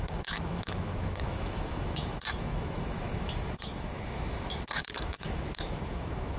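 Irregular sharp clicks and crackles close to the microphone, with a quick cluster of them about four and a half seconds in, over a low steady hum.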